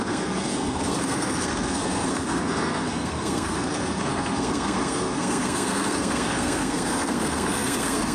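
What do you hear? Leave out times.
Freight train of ethanol tank cars rolling past at speed, a steady, loud rumble of steel wheels on the rails with no letup.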